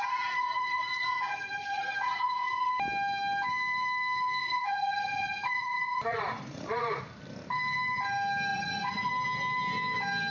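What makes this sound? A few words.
siren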